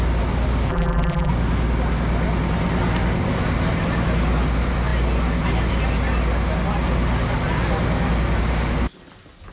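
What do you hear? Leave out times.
Tender boat's engine running steadily under way with a low, even drone.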